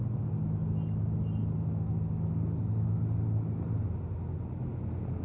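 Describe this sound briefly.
Road traffic.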